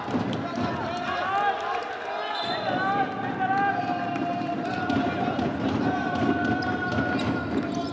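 Live sound of an indoor futsal game: players' voices calling out over the court, with frequent short knocks of the ball and shoes on the wooden floor.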